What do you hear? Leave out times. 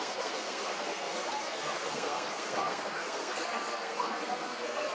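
A large colony of sea lions hauled out on rocks, many animals barking and calling at once in a dense, unbroken chorus.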